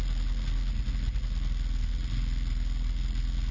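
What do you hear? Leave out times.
Snowmobile engine running steadily, a constant low drone that holds the same speed throughout.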